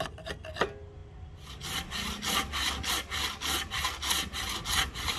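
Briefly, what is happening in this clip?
A handsaw cutting rosewood.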